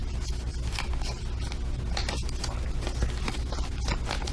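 Folded origami paper rustling faintly as fingers open it back up and handle it, with a few brief crackles of the creased paper.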